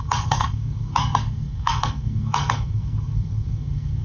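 Push-button clicks of a small rechargeable LED puck light being pressed repeatedly: four press-and-release double clicks, about 0.7 s apart, as it is switched on and off and through its modes.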